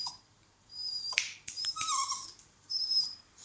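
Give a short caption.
A puppy on a stainless-steel exam table: many sharp clicks and taps, the claws on the metal as it moves about, with several short high squeaks and a couple of brief falling whines in between.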